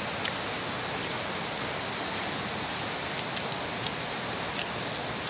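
Steady rush of running water from a river running high, with a few faint clicks.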